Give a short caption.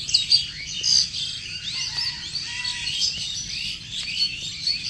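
Many small birds chirping and calling at once, in quick overlapping notes throughout.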